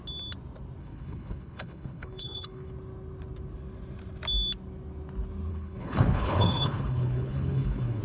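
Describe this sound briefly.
Peugeot 207's 1.4-litre 16-valve four-cylinder petrol engine (KFU) starting and running.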